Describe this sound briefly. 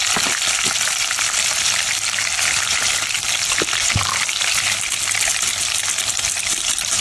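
Garlic cloves, lemongrass stalks and ginger frying in a saucepan of hot oil.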